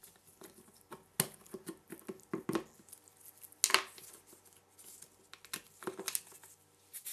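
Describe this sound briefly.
Metal clinks, taps and scrapes of a hex key and hands working on the steel body and parts of pneumatic pruning shears being taken apart.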